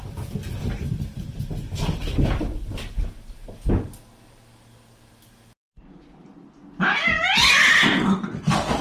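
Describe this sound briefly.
Bengal kittens and a cat play fighting: scattered scuffles and thumps of paws, with short breathy bursts.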